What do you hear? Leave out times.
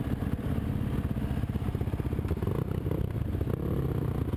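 Off-road motorcycle engine running on a rough dirt trail, its pitch rising and falling with the throttle, with rattling and clatter from the bike over uneven ground.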